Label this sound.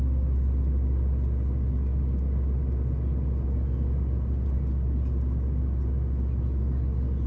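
engine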